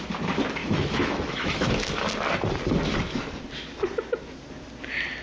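A basenji puppy and a Shih Tzu–Yorkie mix play-fighting on carpet: scuffling paws and bodies with soft knocks, then three short high yelps from one of the dogs about three and a half seconds in.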